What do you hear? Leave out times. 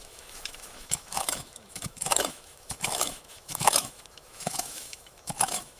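Wood being chopped by hand with a bladed tool.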